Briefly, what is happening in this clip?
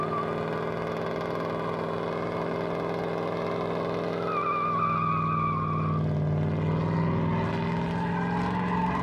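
Old pickup truck being drifted: its engine revs hard, rising and falling, with long stretches of tyre squeal.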